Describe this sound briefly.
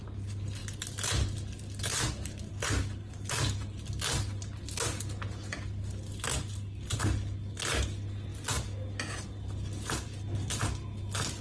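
Kitchen knife chopping fresh green herbs on a wooden cutting board.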